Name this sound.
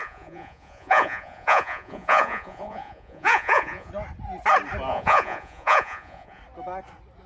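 dog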